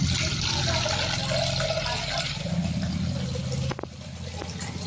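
Water running into a cooking pot for about four seconds, thinning out toward the end, followed by two light knocks.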